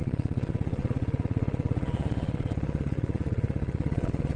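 Motorcycle engine running steadily with a fast, even beat as the bike is ridden over a rough gravel track.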